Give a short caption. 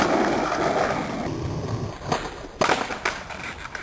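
Skateboard wheels rolling over rough asphalt, the noise swelling and fading as the rider pushes and coasts. Sharp clacks of the board hitting the pavement come several times.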